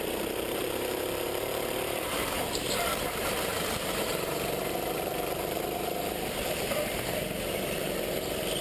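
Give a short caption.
Gas-powered go-kart engines running at racing speed, the revs rising and falling again and again as the karts accelerate out of corners and slow into them.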